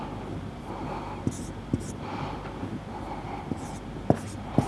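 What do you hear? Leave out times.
Marker pen writing on a whiteboard: faint scratchy strokes with small scattered taps as symbols are written.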